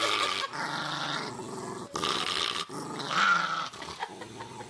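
Dog growling in several long, rough growls, each about a second long with brief breaks between, quieter in the last second.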